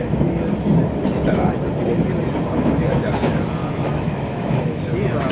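Steady rumble of a moving train heard from inside the carriage, the wheels running over the rails with some clickety-clack.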